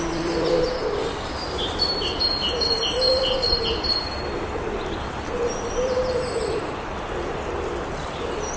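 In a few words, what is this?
bees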